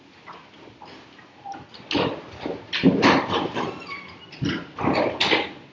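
Irregular rustling and knocking from people moving about, faint at first and louder from about two seconds in.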